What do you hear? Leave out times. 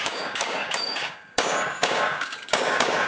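EMG Customs Open .38 Super compensated race pistol fired in fast strings of shots, each a sharp crack with a metallic ring after it. Brief pauses fall between strings.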